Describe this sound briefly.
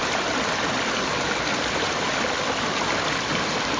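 Shallow forest stream running over and between rocks, a steady rush of water spilling through a small cascade.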